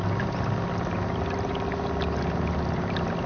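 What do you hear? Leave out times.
RC model boat's motor running at a steady speed with water rushing along the hull, heard from a camera on board; the motor gives a steady whine.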